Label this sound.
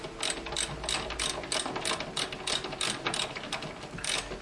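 ratchet wrench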